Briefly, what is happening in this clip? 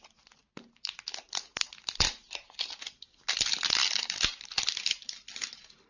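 Plastic wrapper of a toy-surprise lollipop ball crinkling and tearing in bursts as it is peeled off by hand.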